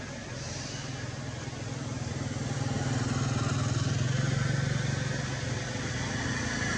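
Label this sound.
vehicle engine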